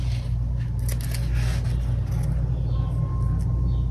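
Scissors snipping through a thin paper strip in a few faint, separate cuts, over a steady low hum.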